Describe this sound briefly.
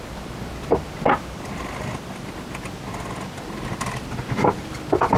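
Metal folding-table brackets being handled and worked by hand: scattered clicks, taps and scrapes of metal on metal and wood.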